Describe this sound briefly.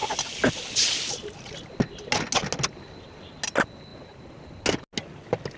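Vegetables frying in hot oil in an aluminium karai, a loud sizzle with a metal spatula scraping and clicking against the pan.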